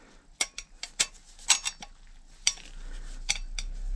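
Irregular light metallic clicks and clinks of oval bicycle chainrings knocking together as the small 30-tooth inner ring is fitted by hand behind the 46-tooth outer ring. A low rumble joins in from about three seconds in.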